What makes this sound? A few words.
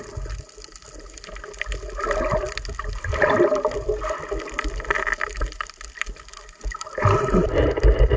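underwater water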